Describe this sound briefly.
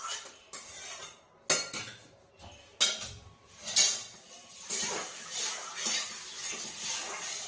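A metal spoon knocking and scraping against a steel bowl as chopped vegetables are scooped in.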